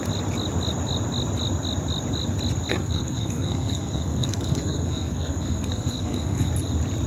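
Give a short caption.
Insects calling: a steady high-pitched hum throughout.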